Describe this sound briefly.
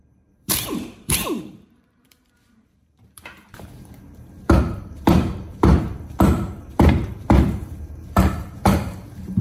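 Sharp knocks on a motorcycle engine's crankcase, as if it is being tapped to split the halves apart. First a pair of strikes.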